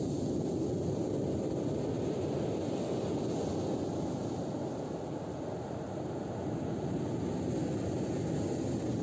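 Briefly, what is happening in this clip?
Storm surf on the sea: heavy waves breaking continuously.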